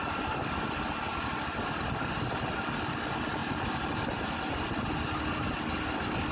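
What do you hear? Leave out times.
Motorcycle engine running steadily while riding along a road, mixed with a steady rush of wind and road noise.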